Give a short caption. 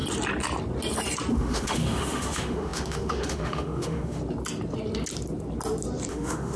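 A person chewing a mouthful of soft noodles close to the microphone.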